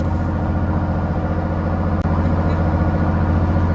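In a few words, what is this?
boat engine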